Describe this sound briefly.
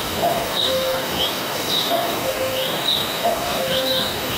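Forest ambience of birds chirping.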